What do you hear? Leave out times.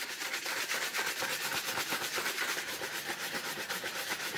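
Shoe brush scrubbing a shell cordovan leather shoe in fast back-and-forth strokes, a dense scratchy rubbing, as the brush works cordovan cream into the leather to bring up the shine.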